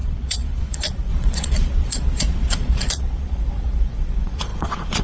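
Fujiya 230-165-BG slip joint pliers clicking as they are handled and worked open and shut: a handful of sharp clicks at irregular intervals.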